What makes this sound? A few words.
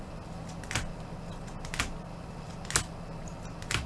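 clicks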